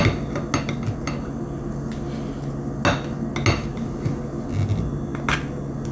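Metal sardine tin clinking and tapping against a ceramic plate as it is turned over and its pull-tab ring lifted: scattered sharp clicks and light knocks, the loudest about three seconds in.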